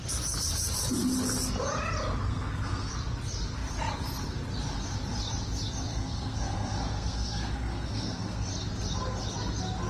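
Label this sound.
cat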